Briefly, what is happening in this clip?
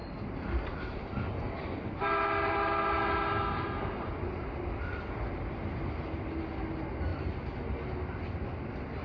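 JR 209-series electric train running into a station platform, heard from inside the train: steady rumble of motors and wheels on rail.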